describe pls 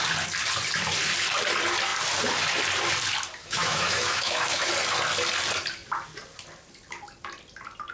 Sound effects > Objects / House appliances
Water. Bathroom. Bathtub
Bathroom, Water, Bathtub